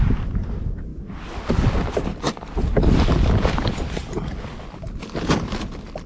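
Wind rumbling on the microphone and water around a kayak hull, with irregular rustling and knocks as a fabric fish bag on the deck is handled and zipped.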